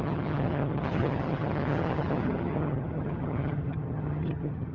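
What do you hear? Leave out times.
Mt. Yasur volcano erupting explosively: a continuous deep rumble of lava bursting from the vent, broken by several sharper blasts as lava bombs are thrown out. Strong wind buffets the microphone.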